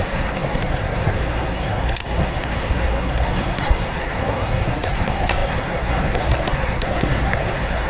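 Steady background hiss and low hum of a recording setup, with a faint steady tone through it and scattered soft clicks, like a stylus tapping and drawing on a tablet.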